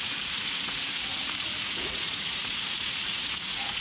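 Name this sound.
frying fish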